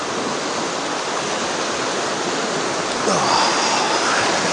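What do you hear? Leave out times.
River rapids rushing over rocks: a steady, loud, even rush of whitewater, described as quite noisy.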